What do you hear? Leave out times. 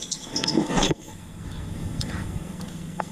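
Outdoor lakeside ambience: faint bird chirps over a low steady hum, with a few sharp clicks and rustles from handling a spinning rod and reel.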